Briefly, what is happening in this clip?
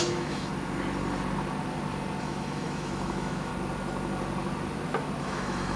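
JCB 3DX backhoe loader's diesel engine running steadily under load while the backhoe arm digs into and dumps loose earth. Occasional sharp knocks and clanks from the bucket and linkage working the soil.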